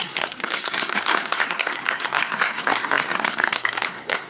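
Crowd applauding, many hands clapping at once, dying away near the end.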